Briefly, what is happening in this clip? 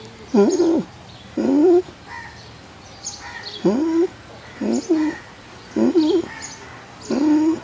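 Domestic pigeon (rock dove) cooing.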